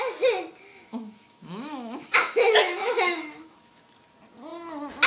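Laughter in several bursts, with a short lull about three seconds in before it picks up again.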